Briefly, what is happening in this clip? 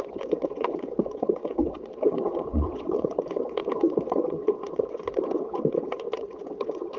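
Underwater ambience heard through a submerged camera: a steady, muffled rushing of water with frequent faint crackling clicks.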